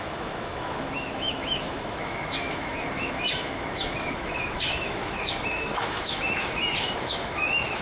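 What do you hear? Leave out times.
Mute swan cygnets peeping.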